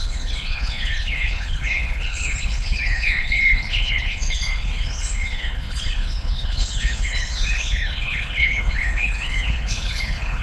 Königsheide, Berlin - forest ambience at the pond
8:00 bells, frog, crows and others
Deutschland